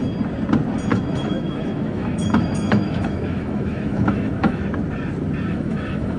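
Crowd of people milling and chattering all around, a dense steady murmur, with scattered sharp clicks and clinks sounding every second or so.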